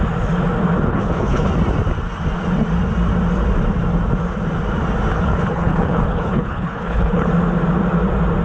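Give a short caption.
Steady wind and road noise on a bike-mounted camera moving at about 27 to 29 mph on a road bike.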